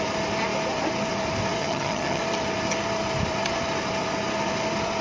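A steady mechanical hum with one constant mid-pitched tone, like a small motor running.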